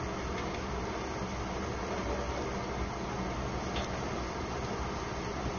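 Steady hiss of vegetables steaming and sizzling in a covered pan, with a faint click about four seconds in.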